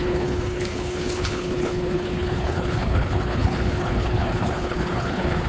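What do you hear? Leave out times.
Steady rushing water in a concrete fish-hatchery raceway, with wind buffeting the microphone and a steady low hum throughout.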